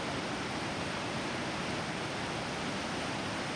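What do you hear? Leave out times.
Mesa Falls, a large waterfall, heard as a steady rush of falling water.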